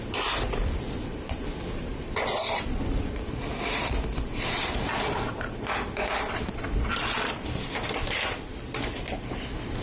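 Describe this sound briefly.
Plastic Lego Technic parts handled and pressed together by hand: a series of short, irregular clicks and scrapes as a gear is fitted onto an axle and pieces are set down on the tabletop.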